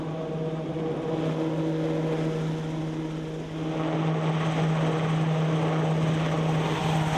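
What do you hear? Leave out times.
Piasecki X-49A compound helicopter flying, its main rotor and ducted tail propeller running with a steady droning hum over rushing rotor noise.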